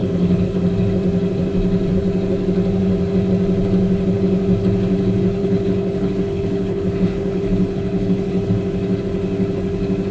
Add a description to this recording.
The sound of kybernetic op art objects of the private collection of Lutz Dresen. Here no.02 an rotating object by zero artist Uecker, soundmap nrw - topographic field recordings, social ambiences and art places